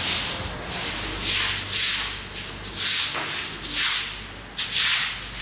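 Wet mop being pushed back and forth over a wet stone floor, a hissing swish with each stroke, about one stroke a second.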